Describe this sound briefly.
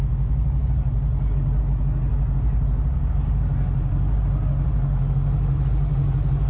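A vehicle engine running steadily at idle, a low even rumble, with faint voices in the background.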